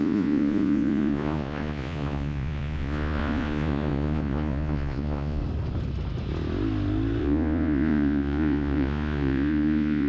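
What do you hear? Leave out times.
Motocross bike engine, recorded from a camera on the bike, revving hard as the rider opens and closes the throttle around the track; the pitch climbs and drops again and again, with lulls where the throttle is rolled off.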